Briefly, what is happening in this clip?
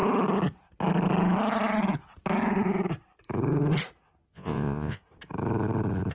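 A Shiba Inu growling in about eight long growls with short breaks between, loud and pitched. It is tugging on a plush toy held by a person's hand: play growling in a game of tug-of-war.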